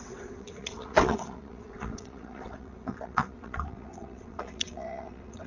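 Hong Kong tram No. 120 running, heard on board: a steady rumble with irregular clicks and knocks from the wheels on the track and the car body, one sharp knock about half a second in.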